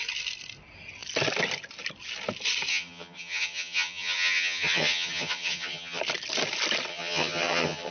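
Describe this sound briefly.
Freshly tumble-polished rocks clicking and clinking against one another as they are stirred by hand in a plastic tub of milky polish water, in quick, irregular clusters of clicks.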